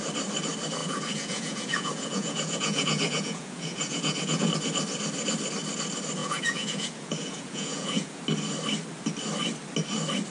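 Victorinox Tinker pocketknife blade scraped back and forth across an oiled soft Arkansas whetstone, a steady rasp at first that breaks into separate shorter strokes with short gaps in the second half. The stone's face is glazed and cutting slowly.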